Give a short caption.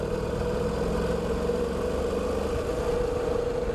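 Honda NC700X's parallel-twin engine running steadily under way on a dirt road, a constant drone with rumble and road noise.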